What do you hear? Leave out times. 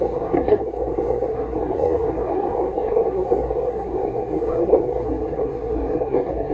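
Chu-Kuang express passenger coach running along the track, a steady rumble of wheels on rails with three brief sharp knocks.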